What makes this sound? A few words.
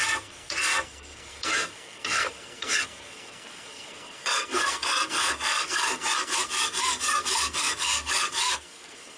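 hand file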